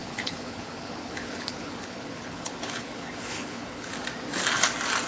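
Box cutter blade slicing along the fibrous midrib of a fresh banana leaf laid on concrete, a rough irregular scraping that grows louder about four and a half seconds in. A few faint clicks and a low steady hum come before it.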